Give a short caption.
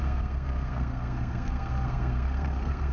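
ATV engine running as the machine drives over dirt and slickrock trail.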